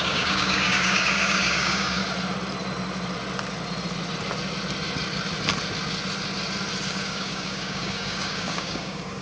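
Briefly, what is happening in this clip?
Steady low hum of an idling engine under a broad hiss.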